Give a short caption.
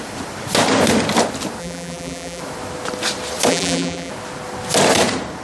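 A freestanding plastic advertising board of Durapol being struck hard and repeatedly with a bat and other hand tools.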